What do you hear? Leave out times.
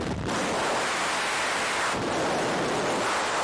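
Rushing air of a skydiving fall blasting over the camera's microphone.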